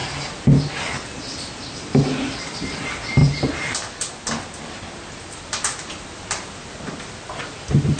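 A kitchen knife cutting through soft, jelly-like leaf tofu on a wooden plate: a few dull knocks as the blade meets the wood, about a second or more apart, with faint small clicks between them.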